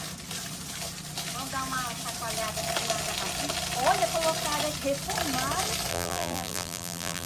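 Water pouring steadily from an outdoor stone shower spout and splashing onto a slatted wooden mat below.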